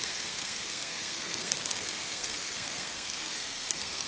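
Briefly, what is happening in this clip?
Pieces of lamb testicle sizzling in oil on a hot flat stone slab over a wood fire.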